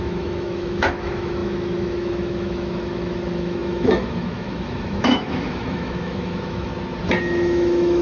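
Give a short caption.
Solder billet peeling machine running: a steady motor hum whose tones shift now and then, with about a dozen sharp knocks at irregular intervals.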